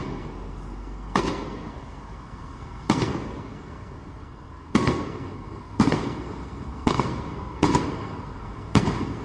London Borough of Haringey, Greater London, UK - Fireworks, North Hill, London N6
Recorded using Roland CS10EM Binaural Mics into a Zoom H4n